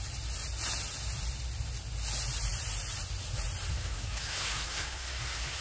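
Ripe rice stalks rustling as they are gathered and cut by hand with a sickle, with a few brief crisp swishes over a low steady rumble.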